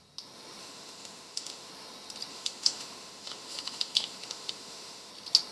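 Irregular small clicks and crinkles from a plastic ketchup sachet being squeezed against a metal spoon, over a steady faint hiss that starts just after the beginning.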